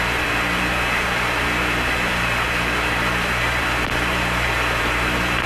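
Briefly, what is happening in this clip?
Steady hum and hiss of an open air-to-ground radio channel, with a faint low tone pulsing on and off.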